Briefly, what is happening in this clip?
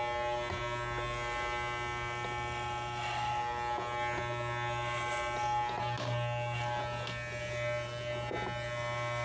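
Corded electric hair clippers buzzing steadily as they cut through thick natural hair during a head shave, with a few sharp clicks along the way.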